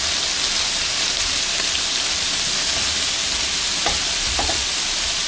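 Shrimp rolled in thin-sliced pork belly sizzling on a hot grill plate: a steady frying hiss.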